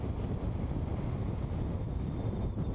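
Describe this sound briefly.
Steady wind and road noise over a hood-mounted microphone on a Corvette driving at road speed.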